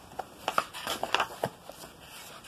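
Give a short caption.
Pages of a paperback colouring book being turned one after another: faint paper rustles and soft flaps.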